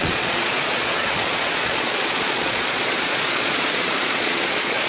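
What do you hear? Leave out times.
Waterfall rushing: a steady, even roar of falling water that does not change.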